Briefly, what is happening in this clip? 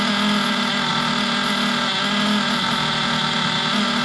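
Brand-new O.S. nitro RC engine, a small two-stroke glow engine, running on its first break-in start.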